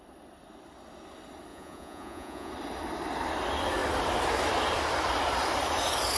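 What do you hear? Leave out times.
TransPennine Express Class 397 electric multiple unit passing at speed.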